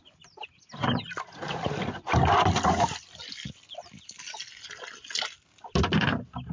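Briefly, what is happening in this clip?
Chickens in a coop.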